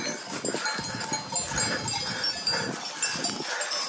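Bells on a herd of goats clinking and ringing irregularly as the animals move about.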